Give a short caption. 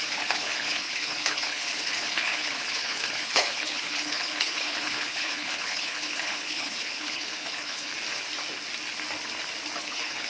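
Chicken pieces deep-frying in hot oil in a wok.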